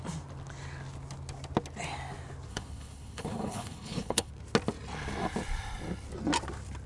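Sharp metallic clicks and scrapes of steel wire rope strands against the metal marlinspike of a folding knife as it is forced into the lay to tuck an eye splice, over a steady low hum.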